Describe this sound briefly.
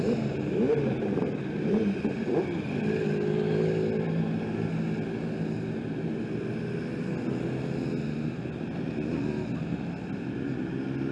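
A long procession of motorcycles riding past with engines running, many engines overlapping with pitch rising and falling as riders rev and change gear.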